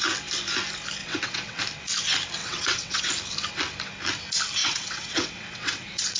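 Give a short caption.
Hard ice being bitten and chewed, close to the microphone.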